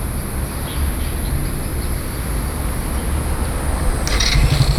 接天宮, 頭城鎮外澳里 - In the temple
In the temple, Very hot weather, Traffic Sound